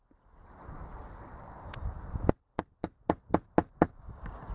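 Delphi diesel injector's coil body rapped against a hard surface to knock out the small pin in the centre of the coil. After a stretch of rustling handling noise, a quick run of about seven sharp taps starts halfway through, three or four a second.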